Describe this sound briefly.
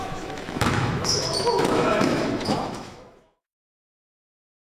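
Sounds of an indoor basketball game.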